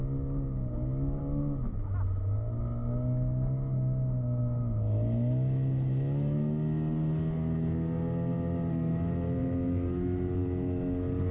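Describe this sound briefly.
Yamaha Enduro 40 hp two-stroke outboard running a small boat at speed.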